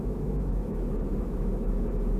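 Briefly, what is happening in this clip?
Car cabin noise from a moving car, picked up by a dash cam's built-in microphone: a steady low rumble of engine and tyres on the road.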